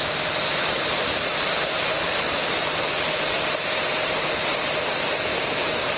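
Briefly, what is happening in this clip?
Electric motor and propeller of a 3 m RC plane running steadily in cruise, heard from a camera on board, with a constant rush of wind over the airframe.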